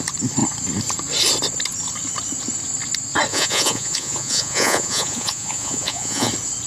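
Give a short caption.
Close-up eating sounds: wet chewing and lip smacking with irregular clicks as cooked eel is pulled apart by hand and eaten. A steady high insect drone runs behind it.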